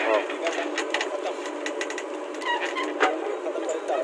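JCB 3DX backhoe loader digging into earth with its rear bucket: its diesel engine runs steadily under hydraulic load, thinned of its low rumble, with scattered sharp clicks of soil and stones.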